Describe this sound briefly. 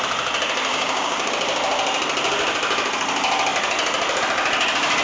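Homemade power hammer running, its dies rapidly hammering a sheet of 20-gauge steel to shape it as the sheet is moved through by hand: a loud, continuous clatter.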